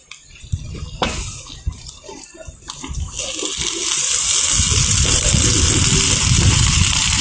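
Thermite (aluminothermic) rail weld going off: a steady rushing hiss with a low rumble underneath, as the crucible's charge reacts and molten steel runs into the mould around the rail joint. It starts about three seconds in after a few faint knocks and rises over about a second to a steady level.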